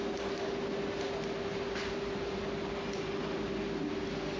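Electric hair clippers running with a steady buzz, with a couple of light clicks about two and three seconds in.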